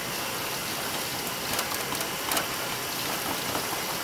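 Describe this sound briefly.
Chef's knife cutting raw chicken thighs on a wooden cutting board: sharp knocks and scrapes of the blade on the board in a few short clusters, over a steady hiss.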